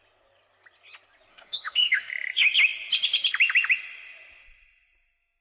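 A nightingale singing: a fast phrase of repeated, sharply falling whistled notes that starts about half a second in, is loudest in the middle, and fades away near the end.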